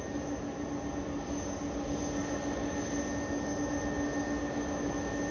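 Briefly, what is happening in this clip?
Airbus A300's Pratt & Whitney PW4158 turbofan engines whining steadily at low thrust.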